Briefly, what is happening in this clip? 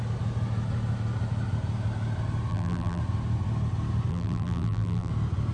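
Toyota 1JZ-GTE twin-turbo straight-six engine idling steadily, a low, even rumble.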